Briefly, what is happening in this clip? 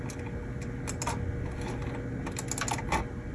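Sparse computer keyboard typing.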